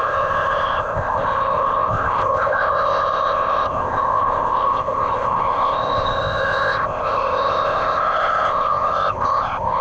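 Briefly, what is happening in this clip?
A large flock of domestic hens clucking and calling all at once, a dense, overlapping chorus.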